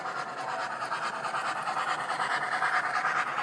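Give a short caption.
Three-rail O gauge model trains running on the layout's track.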